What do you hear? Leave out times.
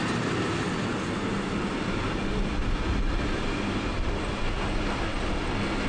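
Freight train of gas tank wagons rolling past, a loud, steady noise of steel wheels running on the rails.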